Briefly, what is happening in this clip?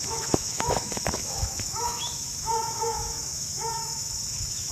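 Steady high-pitched chorus of insects, faint.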